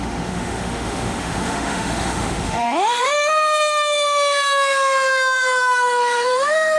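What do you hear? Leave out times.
Fire engine responding: its diesel engine runs steadily.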